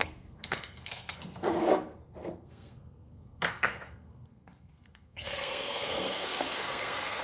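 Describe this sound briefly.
Glass spice jars clinking and knocking as they are lifted out of a drawer.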